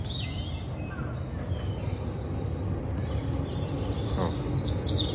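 Birds chirping and singing over a steady low rumble, with one bird's quick run of falling chirps about three and a half seconds in. The rumble grows slightly louder toward the end.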